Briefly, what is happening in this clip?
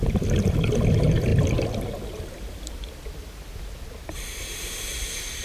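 Scuba diver breathing through an open-circuit regulator underwater: short hissing inhalations through the regulator alternate with louder bursts of exhaled bubbles.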